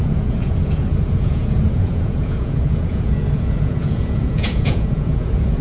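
Steady low rumble inside a TriMet MAX light rail car, with a thump right at the start and two sharp clicks about four seconds in.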